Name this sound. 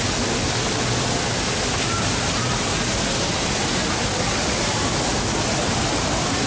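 falling water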